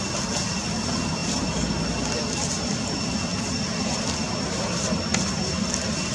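Steady outdoor background rumble, with a thin, steady high-pitched tone running above it.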